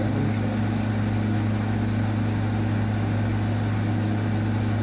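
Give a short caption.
Electric dog clippers running with a steady, even hum while a small dog is trimmed.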